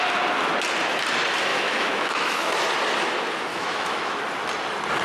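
Ice hockey play: skates scraping on the ice, with several sharp clacks of sticks and puck and knocks against the boards, echoing in the rink.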